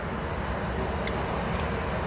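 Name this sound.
ambient noise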